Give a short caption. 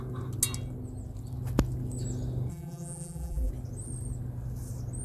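Aseel chickens pecking grain from a metal feed bowl.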